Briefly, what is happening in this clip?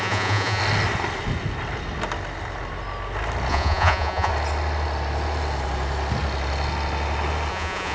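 HSM 904 skidder's 6.7-litre diesel engine running as its hydraulic crane handles logs.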